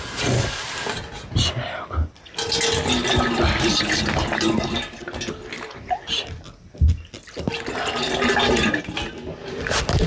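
Water poured from a metal ewer over hands into a metal basin, splashing in three separate pours, with a few sharp metal clinks in between.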